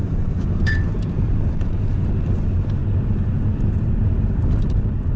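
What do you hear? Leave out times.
Car driving on the road, a steady low rumble of engine and road noise.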